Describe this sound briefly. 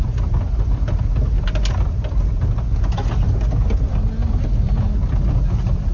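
Daihatsu Hijet 4WD kei truck driving over a rough dirt track, heard from inside the cab: a steady low rumble of engine and tyres, with scattered knocks and rattles as it goes over bumps.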